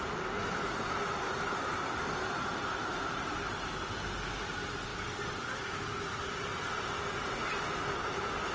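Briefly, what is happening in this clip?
Container freight train's flat wagons rolling past: a steady, loud wheel-on-rail rumble with a steady high ringing tone over it.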